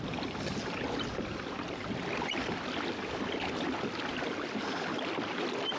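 Pedal-drive kayak under way on a river: water washing along the hull, with wind rumbling on the microphone. A few faint short chirps sound above it.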